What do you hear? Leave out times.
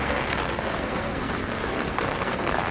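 Steady rush of wind over the onboard camera's microphone on a model plane in fast, low flight.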